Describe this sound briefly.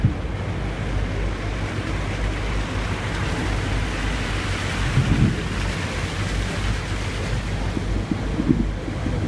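Steady low drone of running industrial machinery.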